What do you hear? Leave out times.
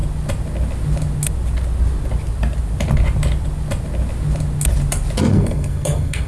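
Light plastic clicks and taps as hands fit a micro switch and its wires back into a plastic trolling-motor foot pedal housing.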